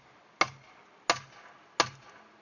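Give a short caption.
Sledgehammer blows on the top of a wooden locust fence post, driving it into the ground.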